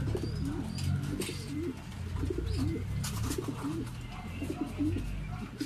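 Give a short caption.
Domestic pigeons cooing over and over in low, curved calls, with scattered sharp clicks and rustles and a low rumble underneath.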